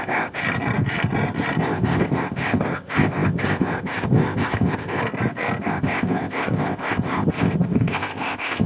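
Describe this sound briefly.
Iron bar scraped with fast, continuous strokes, dipping briefly a few times. The noise of the metal is what draws sea worms (sasing) up out of the sand.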